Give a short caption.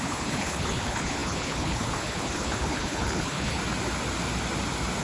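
Water of the Friendship of Peoples fountain's many jets falling into its basin: a steady, even rush of splashing water.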